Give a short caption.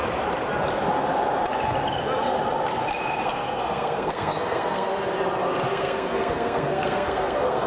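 Overlapping chatter of many people in a large sports hall, with frequent sharp cracks of badminton rackets striking shuttlecocks on the surrounding courts, coming at irregular intervals.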